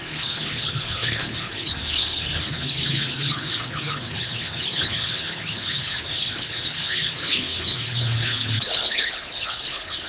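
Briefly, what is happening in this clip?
Many caged lovebirds, peach-faced lovebirds among them, chattering and shrieking all at once: a dense, continuous mass of high, rapid chirps and squeals.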